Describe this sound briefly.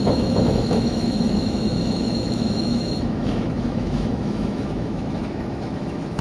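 Inside a diesel railcar braking to a stop at a station: the low running rumble fades as it slows, with two spells of high, steady brake squeal.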